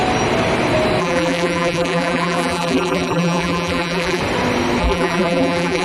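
Steady machinery noise of an aluminium sheet coating and conveyor line, running evenly without a break.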